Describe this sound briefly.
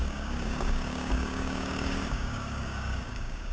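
KTM 530 dirt bike's single-cylinder four-stroke engine pulling hard up through the gears, its pitch climbing and dropping back with each shift, over a steady rushing noise.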